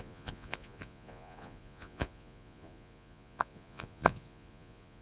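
Irregular sharp clicks and taps from a kitten's claws and paws on a tile floor, about eight in all, with the loudest knock a little after four seconds in.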